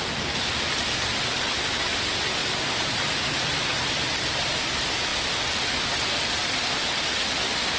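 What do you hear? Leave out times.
A steady, even hiss.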